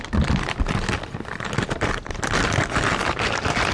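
Cardboard box and plastic packaging being handled while a part is unpacked: crinkling and rustling with many small irregular clicks, busier in the second half.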